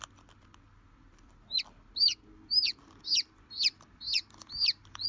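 Newly hatched chick peeping: about eight sharp peeps, roughly two a second, starting nearly two seconds in, each dropping in pitch. A couple of faint clicks come just before.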